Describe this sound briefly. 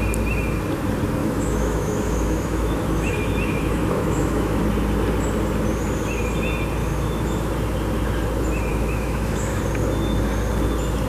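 Steady outdoor background noise in woodland.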